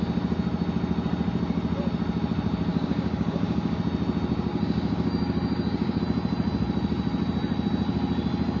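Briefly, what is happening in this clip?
A steady low mechanical hum, like an idling engine, runs unbroken with no speech while a crowd stands in a silent tribute.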